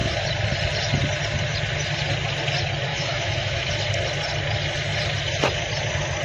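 A steady low mechanical drone, unchanging throughout, with one faint sharp click near the end.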